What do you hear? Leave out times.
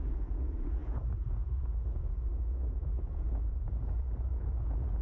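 Wind buffeting the microphone of a camera on a moving bicycle: a loud, steady low rumble with road noise underneath.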